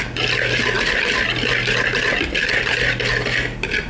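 Wire whisk stirring dry almond-flour mix in a mixing bowl: a faint, continuous scratchy swishing made of many quick strokes.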